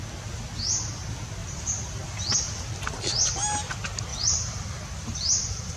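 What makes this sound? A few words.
bird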